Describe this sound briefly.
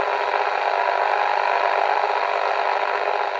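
Medium-wave (AM) radio band noise.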